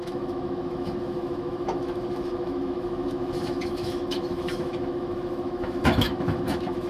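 Steady hum of the space station's ventilation fans and equipment, with one constant tone, starting just after a split-second dropout. About two-thirds of the way in, a brief rustle and knock as a crew member moves through the cargo ship's hatchway.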